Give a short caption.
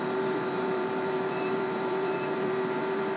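Steady machine hum of the production line the inkjet printer is mounted on, with a constant mid-pitched tone throughout and a few faint, short high beeps.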